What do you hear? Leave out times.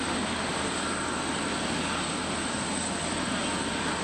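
Airbus A350-941's Rolls-Royce Trent XWB turbofans running at taxi power: a steady jet rush with a faint, even whine.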